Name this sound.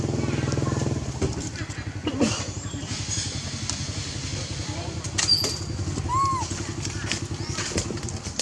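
engine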